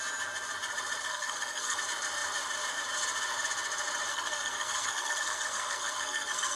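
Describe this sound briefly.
ESU LokSound sound decoder in an N-scale Alco DL-109 model locomotive, playing a diesel engine sound through its small speaker.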